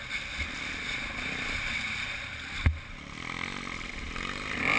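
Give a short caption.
Off-road motorcycle engine running while riding a dirt trail, its pitch swelling and easing with the throttle. A few sharp knocks cut through it.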